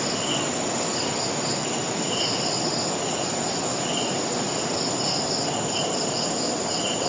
2017-02-08 Dumaguete 1115pm
Recorded with an iPhone in Dumaguete, Philippines. Evening ambiance in the suburbs, particularly of dogs.